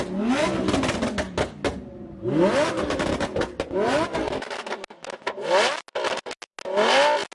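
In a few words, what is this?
car engine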